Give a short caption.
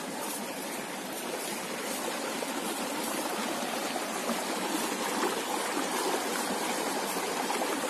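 Steady rushing of flowing water from a stream or river, unchanging throughout.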